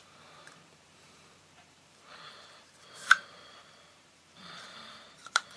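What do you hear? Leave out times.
Handling of a shotgun-cartridge matchbox, a plastic shell with a metal cap, as it is slid out of and pushed back into a riveted leather neck holder: a few sharp clicks and knocks.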